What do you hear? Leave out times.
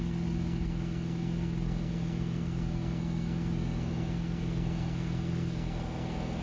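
A car engine running low.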